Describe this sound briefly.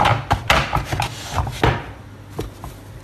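Metal loaf tin knocked and bumped against a wooden cutting board while a baked loaf is turned out of it: a run of sharp knocks.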